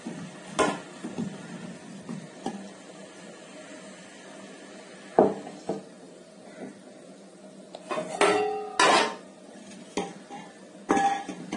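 Wooden hand masher (mathu) working boiled tomatoes in a steel bowl: scattered knocks and squishes of wood on steel, a few with a short metallic ring. The loudest strikes come in a cluster about seven and a half to nine and a half seconds in, with another near the end.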